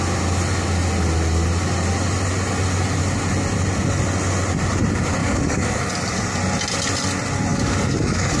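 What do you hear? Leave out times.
Caterpillar 320 hydraulic excavator's diesel engine running steadily under load as it works through a loading cycle, with stretches of crunching and rattling as soil and stones are dug and dropped from the bucket into the steel bed of a ten-wheel dump truck.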